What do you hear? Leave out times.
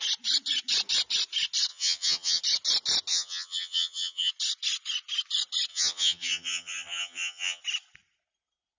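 Javan kingfishers calling.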